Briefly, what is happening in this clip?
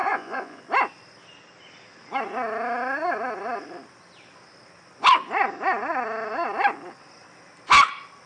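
A puppy barking in sharp yips.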